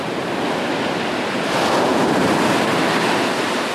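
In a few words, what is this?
ocean waves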